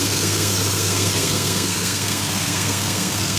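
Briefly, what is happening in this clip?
Chicken and rabbit pieces sizzling steadily in hot olive oil in an electric paella pan, with a low steady hum beneath.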